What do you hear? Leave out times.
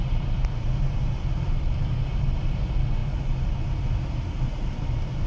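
Steady low rumble of a car's engine and road noise heard from inside the cabin while it creeps along in traffic.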